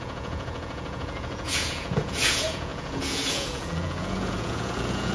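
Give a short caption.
Garbage truck's diesel engine running.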